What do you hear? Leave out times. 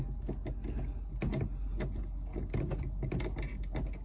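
Scattered small clicks and rustles of hands handling an earth cable and its connector at the terminals of an electrical board, over a faint steady low hum.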